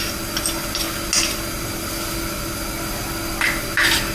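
A handful of light, sharp clicks and taps of a steel spoon against a plastic bowl and the pan rim as grated ginger is scraped into a wok, over a faint steady hum.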